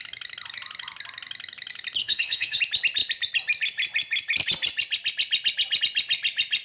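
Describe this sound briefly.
Lovebird 'ngekek panjang': one long, unbroken chattering trill of rapid, shrill, repeated notes.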